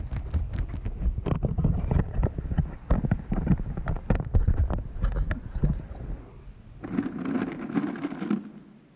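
Metal bolts clicking and rattling as they are handled, with knocks and a low rumble from the camera being moved and set down. A denser rattling burst comes near the end, then the sound drops away.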